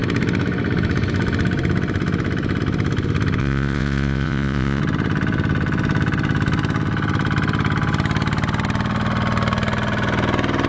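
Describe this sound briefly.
Single-cylinder diesel engine of a Kubota two-wheel tractor running steadily under load as it pulls a loaded cart through mud.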